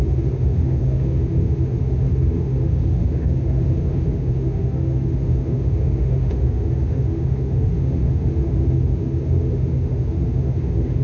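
Turboprop airliner's engines and propellers heard from inside the cabin while the aircraft taxis: a steady, loud drone of several humming tones over a deep rumble.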